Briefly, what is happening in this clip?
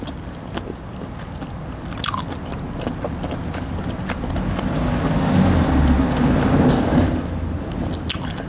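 Close-up chewing of chewy baby octopus in chili sauce: repeated wet mouth clicks and smacks.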